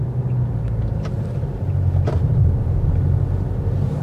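Kia Sorento's 2.2-litre four-cylinder diesel engine running steadily under way, heard from inside the cabin as a low drone mixed with road noise, with a couple of faint clicks.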